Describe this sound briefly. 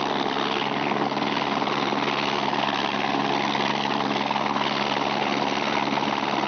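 Light single-rotor helicopter descending to land, its rotor and turbine running with a steady droning hum.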